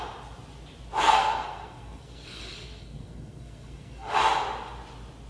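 A man's sharp breaths of effort while lifting a kettlebell in a deadlift: three short, hard breaths, one right at the start, one about a second in and one about four and a half seconds in.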